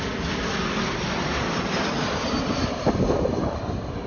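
Jet airliner passing overhead: a loud, steady engine roar with a faint high whine that falls slowly in pitch.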